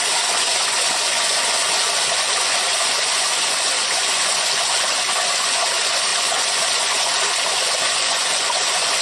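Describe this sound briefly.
Small waterfall of many thin streams splashing over mossy rock ledges into a shallow pond: a steady rush of falling and splashing water.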